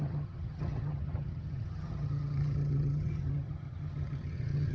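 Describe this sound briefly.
Motorcycle engine running under way at road speed, heard from the rider's on-board camera with wind and road noise. The engine note shifts up and down several times as the bike slows and picks up speed in traffic.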